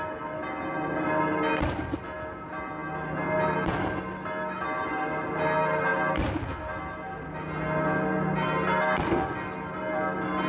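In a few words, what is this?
gunshots and bells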